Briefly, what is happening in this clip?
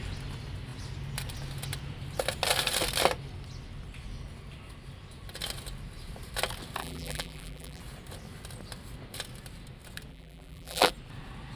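Dry molded sand-cement chunks crushed and crumbled in the hands, giving gritty crunches and crackles in irregular bursts with sharp little clicks.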